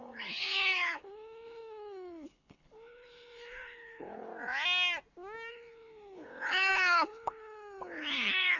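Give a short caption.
Domestic cat meowing over and over: many separate meows, some short and some long and drawn out, the pitch rising and falling within each call.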